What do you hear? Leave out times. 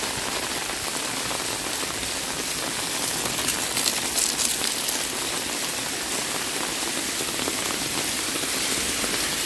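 Heavy rain falling, a steady even hiss with a few small sharp ticks from nearby drops.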